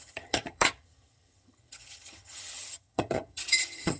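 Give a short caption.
Stainless steel chainmail rings clinking and jangling as a maille strip is handled.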